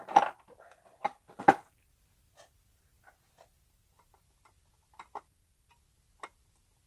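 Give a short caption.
Heavy steel parts of a dismantled Copeland semi-hermetic compressor being handled and set down.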